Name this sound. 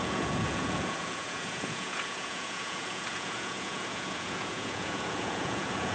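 ambient noise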